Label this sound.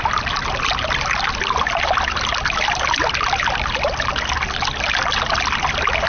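water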